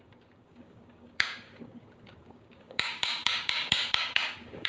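A hard tool knocking rapidly on the sealed plastic case of a phone charger, about five sharp strikes a second, starting about three seconds in after a single click. The strikes are meant to crack open the case's glued seam.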